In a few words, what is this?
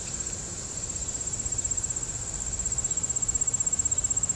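insects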